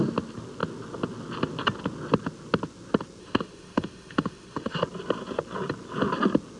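Steel hand tamper striking a freshly placed patch of wetted recycled-asphalt mix in a pothole, compacting the fill: a quick, uneven run of sharp knocks, about three a second.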